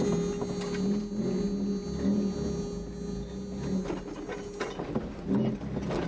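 Toyota truck's engine idling at a standstill, a steady low hum heard inside the cab, with a steadier higher tone over it that cuts off about four and a half seconds in.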